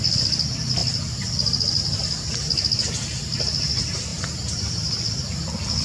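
Insects trilling in short, high, pulsed bursts that repeat every second or so, over a steady low rumble.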